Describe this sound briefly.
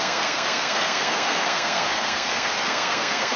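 Fast river rushing over shallow rapids: a steady rush of white water.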